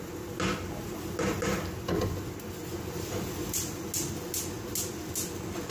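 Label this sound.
pot and spoon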